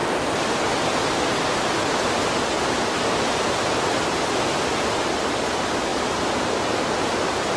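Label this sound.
wind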